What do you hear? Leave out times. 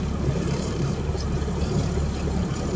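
Small outboard motor running steadily, pushing an inflatable boat along at speed: a continuous low drone over a haze of wind and water noise.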